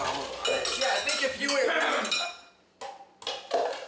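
Stainless steel cooking pot and its lid clattering: a quick run of metal clanks with a bright ring, then a short pause and a few lighter knocks near the end.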